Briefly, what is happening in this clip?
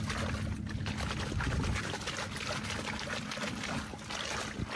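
Water pouring and splashing over freshly knocked-off oysters as they are rinsed clean of mud, with dense irregular clicking and splattering, over a steady low hum.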